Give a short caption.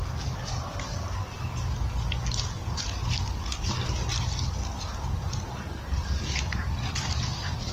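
A small dog chewing and crunching fish: an irregular string of short crunches and clicks over a steady low rumble.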